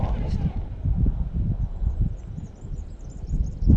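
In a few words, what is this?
wind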